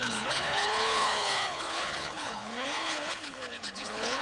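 Piaggio Ape three-wheeler racing on a dirt track, its small engine revving up and falling back again and again as the driver works the throttle through the corners.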